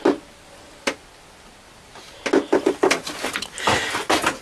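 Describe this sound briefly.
Handling noise from a hand-held camera: two sharp clicks.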